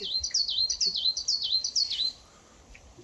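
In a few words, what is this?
bird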